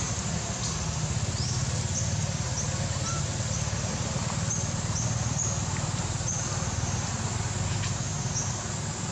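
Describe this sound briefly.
Outdoor ambience.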